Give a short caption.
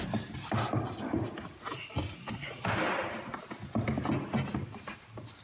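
Pine spindles and spacers being slotted into the rebates of a handrail and base rail: a run of wooden knocks and scraping as the pieces are pushed and tapped into place.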